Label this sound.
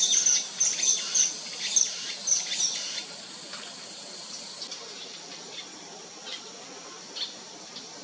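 kingfisher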